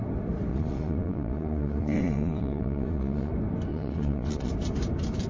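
Steady low hum inside a stationary car's cabin. From about four seconds in, it is joined by a quick, irregular run of light clicks.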